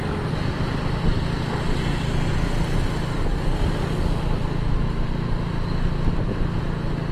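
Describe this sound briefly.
Motorcycle riding through city traffic: the bike's engine runs steadily under wind and road noise, with other vehicles around it.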